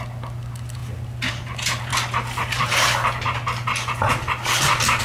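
American bully pit bull panting quickly and rhythmically with its mouth open, stress panting from a thunderstorm that frightened it. The panting starts about a second in.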